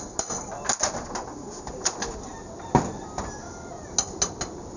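A claw hammer prying nails out of old corrugated iron roof sheets: irregular sharp metallic clicks and taps, with a heavier knock about three seconds in.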